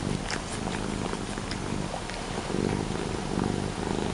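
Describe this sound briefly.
Ragdoll cat purring steadily and faintly while being stroked under the chin.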